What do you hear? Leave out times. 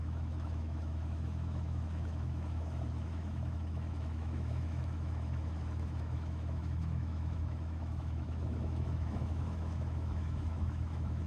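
Motorboat engine running at a steady speed, a constant low hum with water noise underneath.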